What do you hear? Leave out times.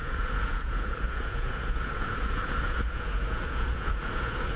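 Wind buffeting the microphone of a body-worn camera while skiing downhill, with the steady hiss of skis sliding over packed snow.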